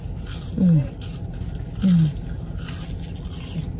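Two short, muffled voice sounds, each falling in pitch, about a second apart, heard inside a quiet car cabin.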